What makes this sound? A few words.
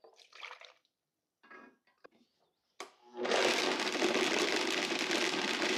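blender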